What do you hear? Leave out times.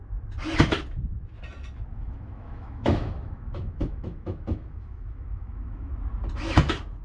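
Ryobi AirStrike cordless nailer driving nails into wooden battens.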